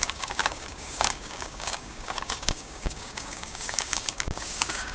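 Paper rustling with scattered light clicks and taps as hands work the pages and pockets of a handmade paper junk journal, tugging at a card that is stuck in a pocket, over a steady low hum.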